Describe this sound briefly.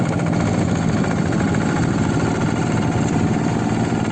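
Walk-behind hand tractor engine running steadily while plowing a flooded rice paddy.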